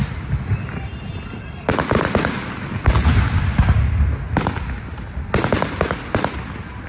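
Aerial fireworks shells bursting overhead, about one and a half seconds in and then on and off: a string of sharp bangs, some in quick clusters, each followed by a low rolling rumble.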